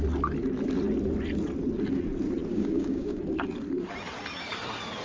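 Muffled underwater water ambience that cuts off about four seconds in, giving way to a quieter riverside ambience with faint bird calls.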